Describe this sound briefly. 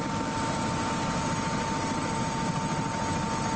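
Helicopter turbine engine and rotor running steadily at the pad, a dense even noise with a constant high whine over it.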